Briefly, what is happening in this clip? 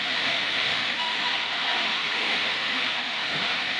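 Sawmill saw cutting sengon wood into beams: a steady, loud, even rushing noise with no breaks.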